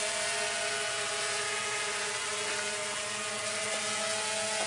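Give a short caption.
DJI Phantom 2 quadcopter's four electric motors and propellers whining steadily in forward flight.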